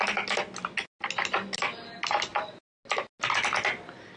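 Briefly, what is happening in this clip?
Typing on a computer keyboard: quick runs of keystrokes in several bursts, with short pauses between them.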